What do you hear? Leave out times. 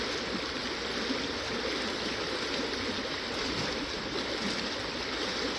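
River water flowing steadily over a rocky bed, an even rushing wash with no pauses.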